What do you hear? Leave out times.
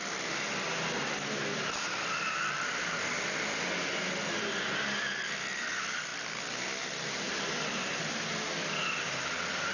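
Small minibike engines revving up and down as the bikes race laps around a course inside a large warehouse.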